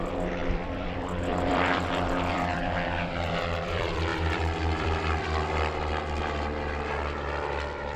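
Propeller-driven Rutan homebuilt aircraft flying past, its engine-and-propeller drone falling in pitch as it goes by, loudest in the middle and fading toward the end.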